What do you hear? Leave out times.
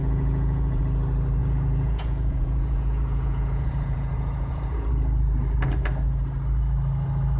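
Engine of a Gradall G1000 truck-mounted excavator running steadily while its boom is worked, heard from inside the cab.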